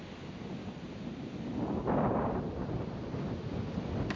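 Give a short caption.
A hammer nailing wooden siding boards.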